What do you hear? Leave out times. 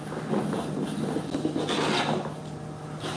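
Thick painted cardboard puzzle pieces being handled, scraping and rubbing against one another.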